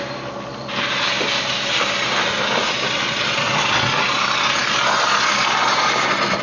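Felt-tip marker drawn along the edge of a long level across a sheet of paper: a steady rubbing of the tip on paper that starts about a second in and stops shortly before the end.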